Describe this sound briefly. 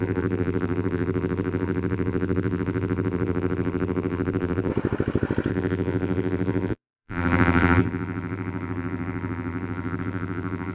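A small engine running steadily with a rapid, even pulsing beat.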